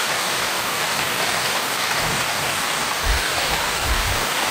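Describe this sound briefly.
Steady rain falling on autumn leaves and leaf litter, an even hiss throughout.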